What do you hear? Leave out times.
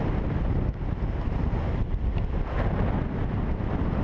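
Airflow rushing over a head-mounted camera's microphone during parachute canopy flight, a loud steady wind roar with no breaks. It comes from flying under the open canopy at about 27 mph forward speed.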